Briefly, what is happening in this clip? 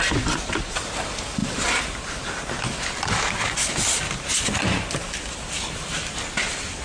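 Plastic window-frame trim on an Audi Q7 front door being worked loose and pulled off by hand: a run of irregular clicks and snaps from its clips and the plastic flexing.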